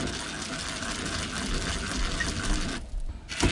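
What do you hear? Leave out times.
Cordless DeWalt driver spinning a hose-clamp screw, tightening the clamp around a flexible vent duct.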